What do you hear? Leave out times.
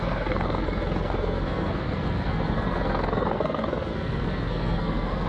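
Firefighting helicopter running steadily, its rotor blades giving a fast, even chop.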